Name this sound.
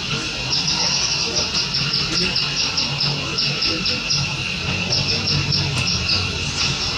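cricket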